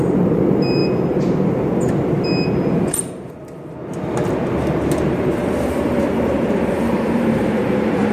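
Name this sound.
subway train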